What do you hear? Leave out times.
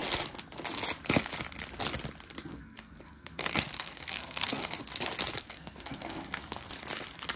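Plastic sandwich wrapper being torn open and crinkled.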